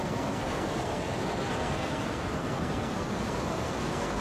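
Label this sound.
rain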